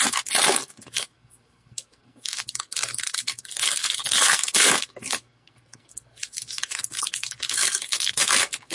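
Foil wrapper of a football trading-card pack being torn open and crinkled, in three spells of crackling with short quiet gaps between.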